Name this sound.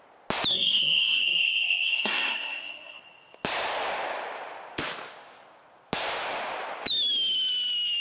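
firework cake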